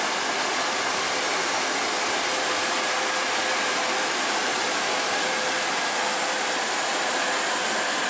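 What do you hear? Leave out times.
Diesel engines of two intercity coaches, one a Mercedes-Benz, pulling up a steep climb. It is a steady rushing engine noise that grows louder as the buses draw near.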